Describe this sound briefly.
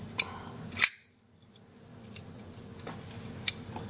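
Front flipper folding knife with titanium liners and a blade on caged bearings, being flipped open and shut: a series of sharp metallic clicks as the blade swings and snaps into lockup and the lock is released.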